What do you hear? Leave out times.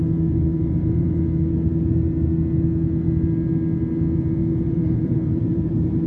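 Cabin noise of a Southwest Airlines Boeing 737-800 climbing after takeoff, heard from a window seat beside the engine. Its CFM56-7B turbofans run at climb power as a steady drone with a constant low hum.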